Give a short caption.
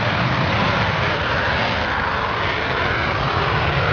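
English Electric Lightning jet, its two Rolls-Royce Avon turbojets running as it taxis and growing fainter as it moves away.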